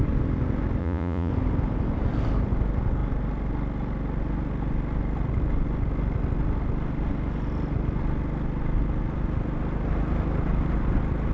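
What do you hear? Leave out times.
Automatic scooter running on the road, its engine hum mixed with wind and road noise on a handlebar-mounted camera.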